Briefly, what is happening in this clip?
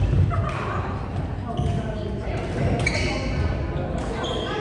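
Badminton rallies in a large sports hall: rackets striking the shuttlecock as sharp clicks at irregular intervals, each ringing on in the hall's echo, with footfalls on the wooden court between them.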